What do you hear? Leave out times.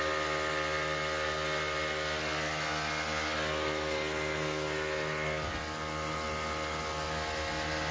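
Motorboat engine running at a steady speed under way, with the rush of water along the hull.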